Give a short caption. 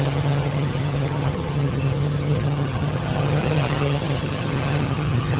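Low, steady engine rumble like a running vehicle, its pitch stepping up and down now and then.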